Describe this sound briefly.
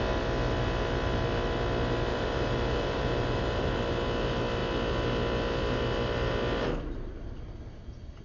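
Trane heat pump outdoor unit switched on: a sudden jolt at start-up.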